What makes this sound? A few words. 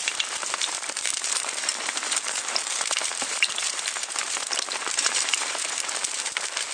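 frying pan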